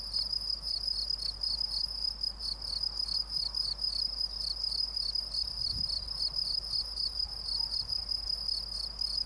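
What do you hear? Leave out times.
A cricket chirping continuously, a high, clear tone repeated in a fast, even series of pulses.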